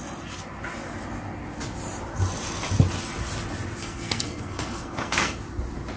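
Trading cards being handled and set down on a cloth playmat: faint rustling with a few soft taps, the clearest about three seconds in, and a brief sliding rustle near the end.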